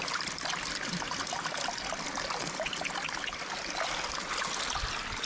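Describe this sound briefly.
Canal water running steadily over a shallow flow.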